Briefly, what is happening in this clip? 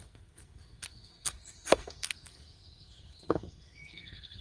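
A knife knocking sharply on a wooden cutting board a few times while vegetables are sliced and moved.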